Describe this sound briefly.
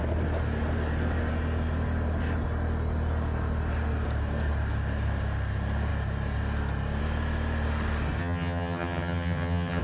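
Can-Am off-road vehicle's engine running at a steady speed while riding, with a haze of wind and rolling noise over it.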